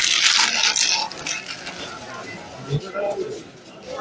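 A plastic jewellery packet crinkling and rustling as a necklace is taken out of it, loudest in about the first second and then dying away to quiet handling.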